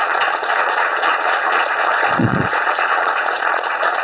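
Audience applauding: many hands clapping in a steady, even patter at the end of a talk. There is a short low sound about two and a half seconds in.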